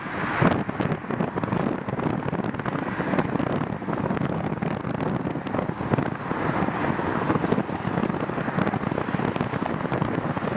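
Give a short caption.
Wind rushing over the microphone of a handlebar-mounted camera on a moving bicycle, with about ten irregular sharp knocks and rattles as the bike rolls over cracked asphalt.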